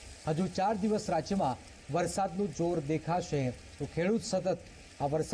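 A newsreader's voice speaking over a steady hiss of falling rain.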